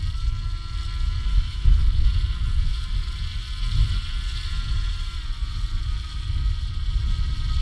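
RC autogyro in flight: a steady thin whine from its motor and propeller, stepping up slightly in pitch about half a second in and dropping a little about five seconds in. Under it is a heavy, uneven low rumble of wind buffeting the microphone.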